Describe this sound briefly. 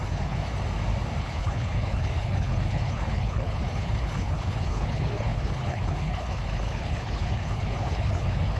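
Steady, even rumbling noise, heaviest in the low range, with no distinct events or voices.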